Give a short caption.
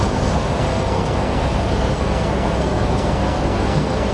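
Steady drone of heavy diesel machinery: a dump truck's engine running, with an asphalt milling machine working close by. Low and even throughout, with no break.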